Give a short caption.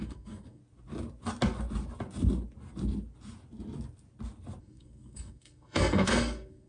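Kitchen prep knocks.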